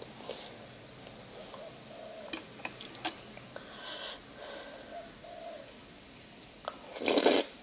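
Ambuyat, a sticky sago-starch paste, being eaten with chopsticks: a few light clicks as it is lifted and dipped in soup, then one loud slurp about six and a half seconds in as the strand is sucked from the chopsticks into the mouth.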